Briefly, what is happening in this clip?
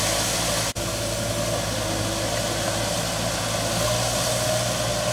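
Kubota M6040S tractor's diesel engine running steadily under load as it drives a rotary tiller through flooded paddy mud, with a steady whine above the engine note.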